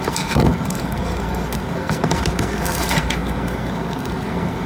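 Plastic tub and slime being handled: one sharp knock about half a second in, then a few soft taps and clicks.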